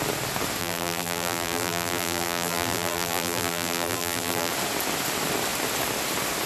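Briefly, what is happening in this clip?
Heavy rain pouring steadily onto a wet paved street, a dense unbroken hiss.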